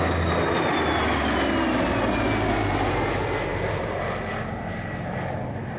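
Lockheed P-38 Lightning's twin Allison V-12 engines as the fighter flies past. A high whine falls steadily in pitch as it goes by, and the sound slowly fades.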